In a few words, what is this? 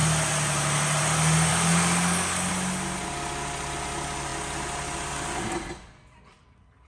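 car engine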